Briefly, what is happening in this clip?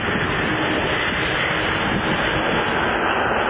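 Jet airliners landing. A Boeing 777's engines roar steadily as it touches down, and after a brief quieter dip a Boeing 747-400 freighter's engines come in.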